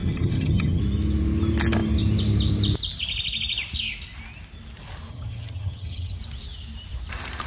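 A wine cork forced down into the bottle by thumb, ending in one sharp pop about one and a half seconds in, over a steady low hum. Then small birds chirping and trilling in open country.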